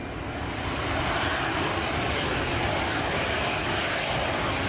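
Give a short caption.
Bombardier Challenger 350 business jet's twin turbofan engines: a steady, moderate engine hum with a held tone.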